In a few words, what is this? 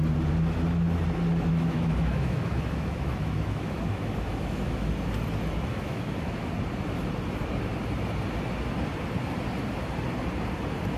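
traffic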